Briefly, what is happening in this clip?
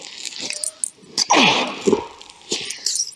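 A man's strained breathing and grunts while he rows heavy dumbbells chest-down on an incline bench.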